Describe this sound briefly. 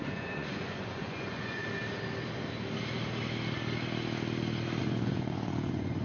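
Freight train rolling slowly across a steel truss bridge, its steel wheels giving thin, high-pitched squeals that come and go over a steady rumble.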